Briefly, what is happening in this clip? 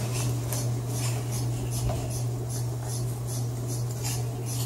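A raccoon's claws scratching and scraping at the carpet and sisal of a cat scratcher.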